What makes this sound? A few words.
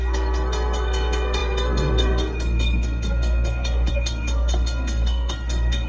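train horn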